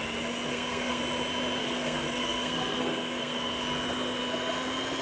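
Nikai electric hand mixer running, its beaters spinning in thick ube batter in a glass bowl. The motor whine rises in pitch as it starts up, then holds steady.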